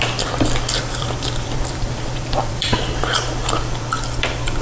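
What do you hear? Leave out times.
Mouth chewing seafood, with small wet clicks and ticks, as fingers pick through shrimp and mussels in broth.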